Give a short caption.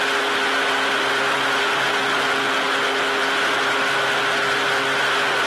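Model aircraft's motor and propeller heard from the onboard FPV camera, a loud steady hum at an even pitch over a constant hiss of rushing air.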